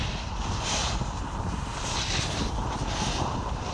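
Wind rushing over an action camera's microphone as a snowboard runs fast down a groomed slope, a steady low rumble. Over it, the board's edge hisses and scrapes across the snow in three carved turns about a second apart.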